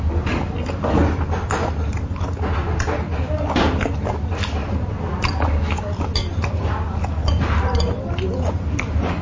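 Close-up chewing of spicy fermented skate salad: wet mouth sounds with soft crunches and many irregular sharp clicks.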